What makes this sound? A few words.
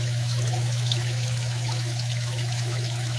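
washing machine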